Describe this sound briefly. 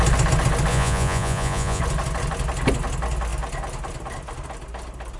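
Car engine idling with a steady rhythmic pulse, fading gradually away.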